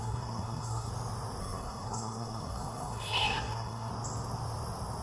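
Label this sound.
owl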